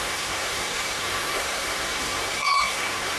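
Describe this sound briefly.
Violin playing short, high bowed notes that imitate a pygmy wren-babbler's call.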